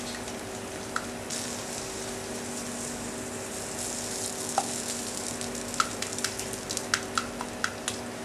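Wooden spoon stirring a thick velouté sauce in a stainless steel saucepan, with a few sharp knocks of the spoon against the pan, most of them in the second half, over a steady hum and hiss.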